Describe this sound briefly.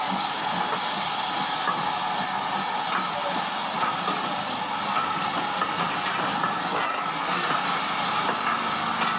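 Steam-hauled passenger train running past and away: the steady rumble and hiss of the carriages, with many sharp clicks of wheels over the rail joints, growing gradually quieter.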